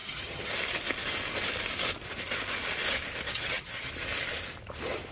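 Paper food wrapper rustling and crinkling as it is handled, a dense run of small crackles that fades near the end.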